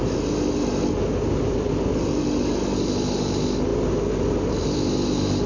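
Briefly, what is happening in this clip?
Bench grinder running with a steady hum while small steel bolts are pressed against its spinning wheel to clean off rust and dirt, giving four separate stretches of high scratchy grinding.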